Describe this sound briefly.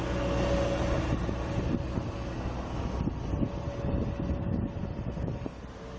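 John Deere LV2210 compact tractor's three-cylinder diesel engine running steadily.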